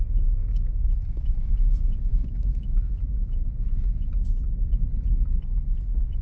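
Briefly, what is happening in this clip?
Car driving on an unpaved dirt road, heard from inside the cabin: a steady, heavy low rumble of tyres and road noise.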